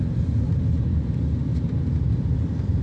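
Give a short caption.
A moving car heard from inside the cabin: a steady low rumble of tyre and wind noise while driving.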